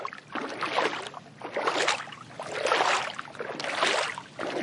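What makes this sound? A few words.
fish splashing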